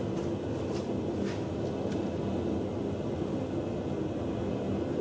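Forge running with a steady, loud roar as a red-hot 4140 steel block is plunged into a tub of super-quench brine. No separate sizzle of the quench stands out above it.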